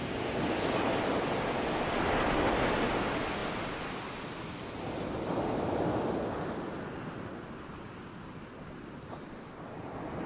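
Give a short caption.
Ocean surf.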